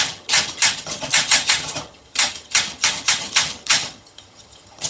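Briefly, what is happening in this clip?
A 1967 Olympia SM9 manual typewriter being typed on: rapid bursts of typebar strikes broken by short pauses.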